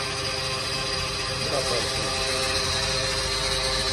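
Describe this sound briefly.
Motorcycle engine running steadily under way, a constant droning hum at an even pitch.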